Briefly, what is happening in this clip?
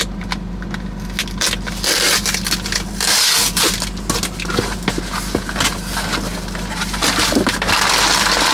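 A small cardboard box and its brown packing paper being handled and opened: scattered clicks and scrapes.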